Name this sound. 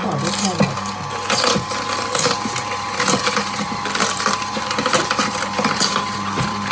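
juicer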